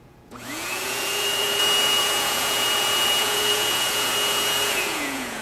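Vacuum cleaner motor switching on with a quickly rising whine, running steadily for about four seconds, then switching off and winding down with a falling whine.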